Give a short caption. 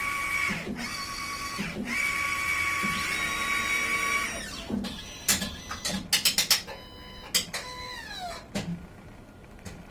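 Garment inkjet printer printing onto a T-shirt.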